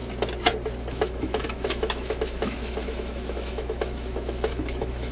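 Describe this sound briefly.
Irregular small clicks, taps and rubbing of hands working on a record player's tone arm and its new phono cartridge.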